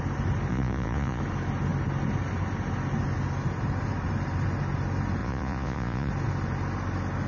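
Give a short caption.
Tractor engine running steadily, driving a PTO-mounted dewatering pump.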